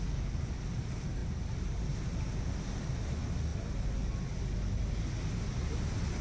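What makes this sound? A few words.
boat engine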